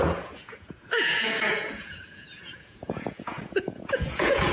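A person laughing and exclaiming in short bursts, with a loud outburst about a second in and quick, broken laughter building near the end.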